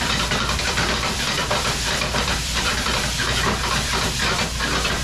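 Chicken rice frying in a pan over a high gas flame: a steady loud sizzle, with rapid scraping and tapping as it is stirred and tossed in the pan.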